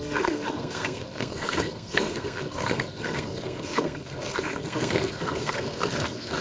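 Cow being milked by hand: squirts of milk hitting a steel pail in a steady rhythm, about three a second.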